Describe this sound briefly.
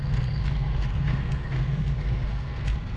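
Steady low rumble of road and wind noise while riding a road bike up a steep climb, with scattered light clicks throughout.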